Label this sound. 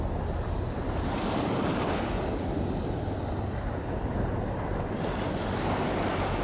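ocean waves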